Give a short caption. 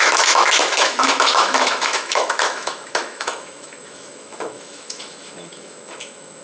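A small audience applauding.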